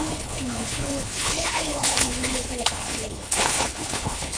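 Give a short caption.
Plastic snack packets crinkling as they are picked up and handled, with a young girl's voice alongside.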